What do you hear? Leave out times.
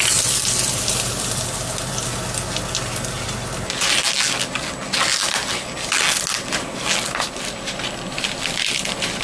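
Food deep-frying in hot oil in a small saucepan.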